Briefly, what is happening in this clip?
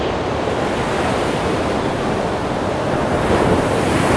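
Ocean surf.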